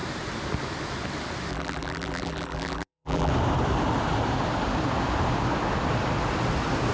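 Rushing water of a rocky stream cascading over boulders, a steady rush. It drops out briefly about three seconds in and comes back louder.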